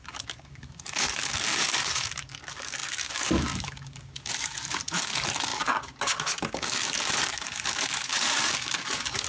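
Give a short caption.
Clear plastic packaging bags and wrap crinkling and rustling in bursts as parts are pulled out and handled.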